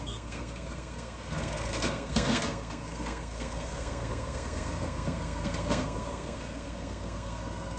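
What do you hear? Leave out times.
Diesel engines of a backhoe loader and tractors running steadily under work.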